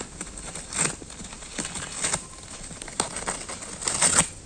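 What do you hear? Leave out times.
Ringneck parrot tearing and crumpling paper: irregular rustling and ripping, with sharper crackles now and then.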